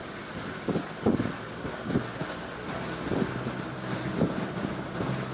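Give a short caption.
Car driving on a gravel road heard from inside the cabin: the engine runs steadily under a constant rumble of tyres on loose gravel, with occasional knocks and jolts from bumps in the road.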